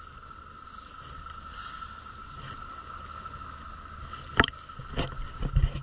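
A boat engine idling with a steady hum and a low rumble, heard with the microphone at the water's surface. From about two-thirds of the way in, water splashes and slaps close by several times, louder than the hum.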